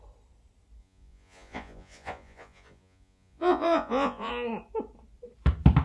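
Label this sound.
laughter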